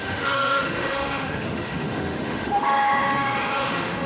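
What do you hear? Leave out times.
Freight locomotive air horn sounding four long chord blasts.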